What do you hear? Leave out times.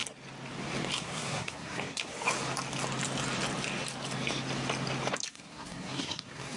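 Close-miked biting and chewing of a flaky sausage pastry, with many small crisp crackles from the crust throughout.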